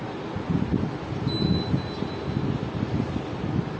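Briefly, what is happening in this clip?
Split air conditioner's indoor unit beeping as it receives commands from a universal remote.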